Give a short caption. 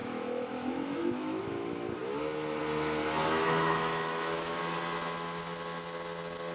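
Jet boat engine running under way.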